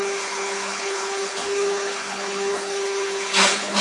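Hand-held immersion blender running steadily in a pot, puréeing beetroot soup with coconut milk: a steady motor whine over a churning rush, with a brief louder rush near the end.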